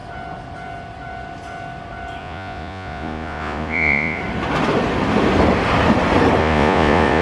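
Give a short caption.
A Nankai commuter train runs over the level crossing with the crossing bell ringing.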